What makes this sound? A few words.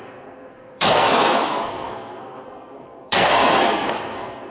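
pistol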